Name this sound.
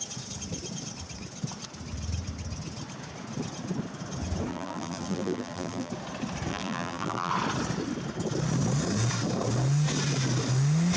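car engine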